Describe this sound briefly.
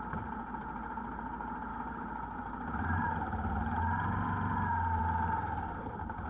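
TVS Apache RTR 160 motorcycle's single-cylinder engine running at a steady idle.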